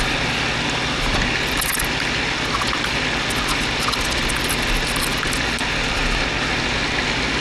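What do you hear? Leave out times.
A steady mechanical hum.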